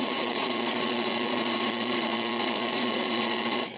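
Steady electrical hum made of several pitched tones over an even hiss, the background noise of an old room recording, which cuts off abruptly just before the end.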